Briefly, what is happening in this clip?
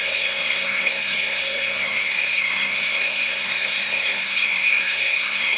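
Bosch GWS 8-100 CE angle grinder fitted with a 7-inch circular saw blade, running steadily with a high-pitched whine as it is pushed along a rail, sawing through a board.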